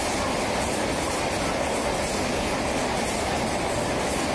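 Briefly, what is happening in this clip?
Indian Railways passenger train's coaches running past along the rails: a loud, steady rumble with the wheels clattering over rail joints.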